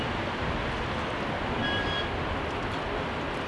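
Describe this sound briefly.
Steady low rumble of city traffic, a continuous even noise with no distinct events.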